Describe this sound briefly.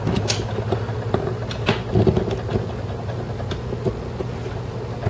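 Small metallic clicks and taps, irregularly spaced, from a steel pin punch and small parts working against the steel frame of a Martian Commercial 6.35mm pistol as a pin is pushed out. A steady low hum lies underneath.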